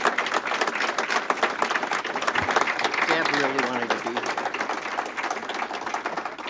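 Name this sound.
applause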